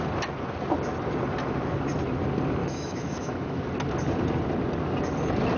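Car driving on a bumpy dirt road, heard from inside the cabin: steady engine and tyre rumble with scattered rattles and clicks from the rough ride.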